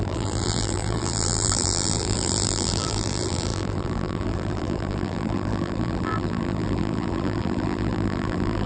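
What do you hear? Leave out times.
Outdoor unit of a Samsung DC inverter split air conditioner running steadily, its compressor and fan humming, while it is charged with R32 refrigerant.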